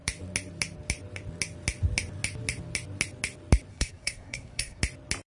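Diagonal side cutters snipping through the wires of an ATX power-supply cable one after another: a quick, even run of sharp snips, about three or four a second, that stops abruptly near the end.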